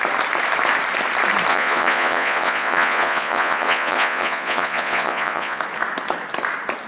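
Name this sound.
applause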